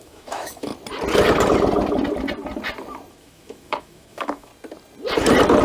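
Victa Power Torque VE40 two-stroke mower engine being pull-started twice, cranking over on the recoil starter each time without catching.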